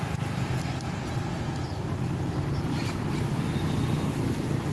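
Steady low rumbling background noise with an even hiss, continuous and unchanging, like nearby road traffic.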